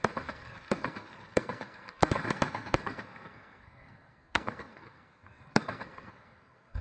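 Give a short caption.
Fireworks display going off.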